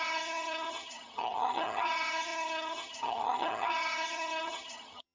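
Train horn sounding three times in a row, each blast a short rushing start followed by a held, steady chord about a second and a half long. It cuts off abruptly near the end.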